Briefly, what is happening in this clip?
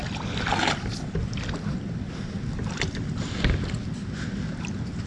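A low steady rumble with scattered light clicks and crunches.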